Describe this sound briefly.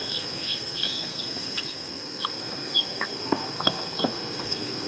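Steady high-pitched drone of insects.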